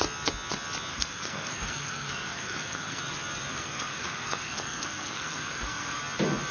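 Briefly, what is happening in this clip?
Barber's fingers rubbing and tugging through short hair during a head massage: close rustling and scratching over a steady hum.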